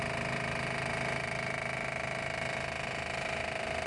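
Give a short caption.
Bruce SGV-400 hydraulic vibratory hammer vibrating a steel pile down into sand: a loud, steady mechanical drone with a steady whine on top.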